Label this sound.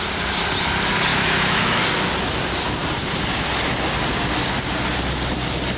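street traffic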